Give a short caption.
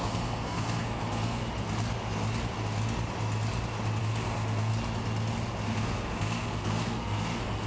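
Ford Major tractor's six-cylinder turbo diesel engine idling steadily shortly after a cold start, with a faint steady high whine above the low engine note.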